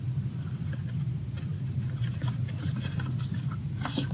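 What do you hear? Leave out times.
Hands working a rubber gasket into a Gaggia Brera's plastic grinder housing: faint scattered clicks and rubbing, over a steady low hum.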